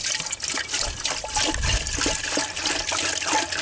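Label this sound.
broom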